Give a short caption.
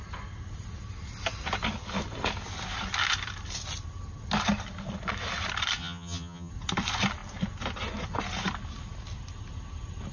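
Scattered light rustling, scuffs and small clicks of a person working by hand in brush, handling a plastic bucket of bait and stepping on sandy ground, over a steady low hum.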